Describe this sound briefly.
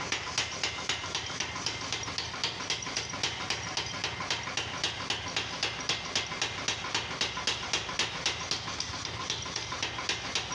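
Mechanical power hammer running, its ram beating a red-hot axe head held in tongs in rapid, even blows over the machine's steady running noise.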